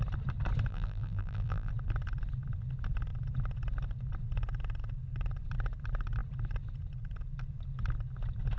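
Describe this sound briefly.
Vehicle driving on a rough dirt road, heard from inside the cabin: a steady low engine and road rumble with frequent small knocks and rattles from the bumpy surface.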